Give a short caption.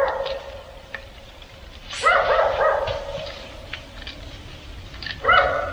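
Dogs barking faintly in the distance.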